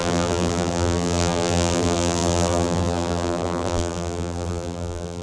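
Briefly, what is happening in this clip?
Rough storm sea whipped up by a tropical cyclone.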